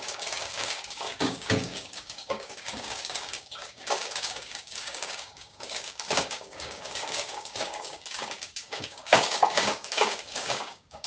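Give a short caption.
Thin plastic bread wrappers and a plastic tray crinkling and rustling as they are handled, in irregular bursts with short pauses.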